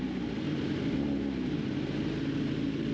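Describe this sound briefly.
Sport motorcycle engine running steadily under way, its pitch slowly rising and falling with the revs.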